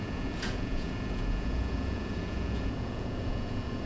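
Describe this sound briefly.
Steady hum of bakery machinery under light clinks and taps of a metal baking tray being handled.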